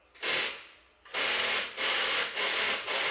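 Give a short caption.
Impact wrench on a wheel's lug nuts.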